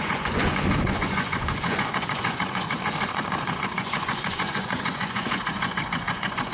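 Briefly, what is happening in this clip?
RETROL SE-02 model steam engine running slowly, a fast, even beat of short puffs and ticks as it drives its small generator.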